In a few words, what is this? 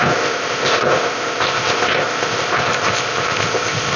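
computer keyboard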